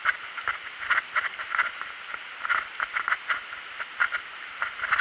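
Mountain bike rolling over a bumpy dirt and gravel track, with irregular clicks and clattering rattles from the bike as it jolts over the rough surface, over a faint steady hiss.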